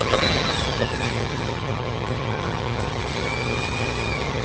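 A small motor's high whine, winding down just after the start, then rising, holding and falling again near the end, over a steady low rumble.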